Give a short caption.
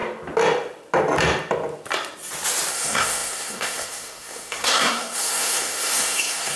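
Telescopic zip poles and their clip-on plastic pads being handled against plastic sheeting: a series of light clicks and knocks.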